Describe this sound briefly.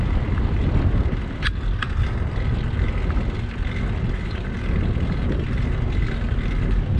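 Ride noise from a bicycle rolling along a paved cycle path: a steady low rumble of wind on the microphone and tyre noise.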